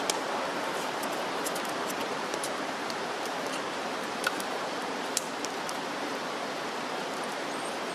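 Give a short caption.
Steady rushing outdoor background noise, easing slightly over time, with a few faint sharp clicks.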